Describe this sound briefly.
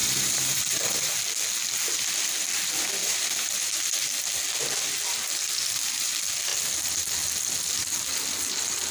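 Sliced onions and shallots sizzling in oil in a metal wok, with a metal spatula stirring them and now and then clinking sharply against the wok.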